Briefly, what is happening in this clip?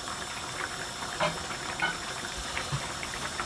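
Thick coconut fish curry bubbling fiercely in a frying pan, a sauce being reduced, with a steady patter of small pops.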